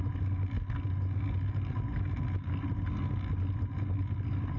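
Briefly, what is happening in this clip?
Steady loud low rumble of wind buffeting and road vibration, picked up by a GoPro Hero 2 in its housing on a moving bicycle's seat post.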